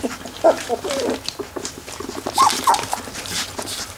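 A young puppy gives short whimpers in two brief bursts as it roots with its muzzle into a cat's fur. This is the nuzzling, teat-seeking rooting of an orphaned pup. Newspaper rustles under its paws.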